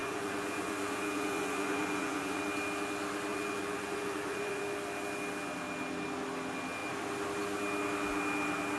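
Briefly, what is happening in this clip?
SEBO XP10 upright vacuum cleaner running over a carpet mat, its motor giving a steady high whine over a rushing noise.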